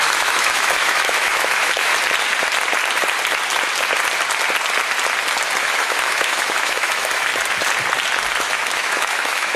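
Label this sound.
audience applause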